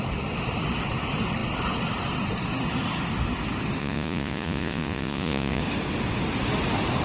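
Ocean surf breaking and washing up a sandy beach, a steady low rumble of waves, with wind buffeting the microphone.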